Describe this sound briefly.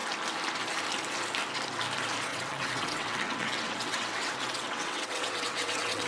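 Chicken in a thick green gravy sizzling and bubbling steadily in a non-stick pan on an induction cooktop, with a fine crackling hiss as a wooden spatula stirs the spices in. A faint steady low hum runs underneath.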